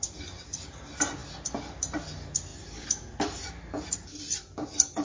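Wooden spatula knocking and scraping against a non-stick kadai as dry gram flour (besan) is stirred and roasted: irregular light taps, about two to three a second.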